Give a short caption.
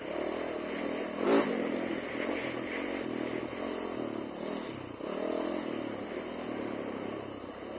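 Dirt bike engine running and revving up and down as it rides over rough trail.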